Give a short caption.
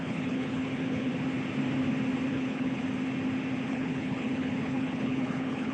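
WAG-9H electric locomotive standing with its auxiliary machinery running: a steady drone with a steady low hum, unchanging.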